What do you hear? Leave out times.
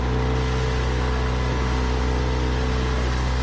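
Tohatsu 9.8 hp outboard motor running steadily, pushing an inflatable boat along.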